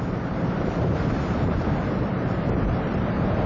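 Steady rumbling roar of the ascending Space Shuttle's rocket engines, far off and carried on the launch broadcast's audio, with no distinct events.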